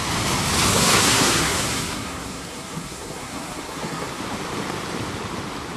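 Sea surf: waves breaking and washing, loudest about half a second in, then easing off and slowly fading.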